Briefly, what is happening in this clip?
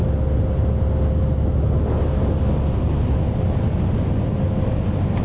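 Steady low rumble of a motor yacht underway.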